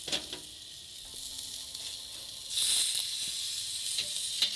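Thick ribeye steak sizzling as it sears on hot grill grates over charcoal: a steady hiss that grows louder about three seconds in. A few sharp metal clicks, one near the start and two near the end as a spatula touches the grates.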